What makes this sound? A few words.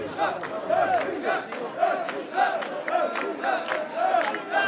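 crowd chanting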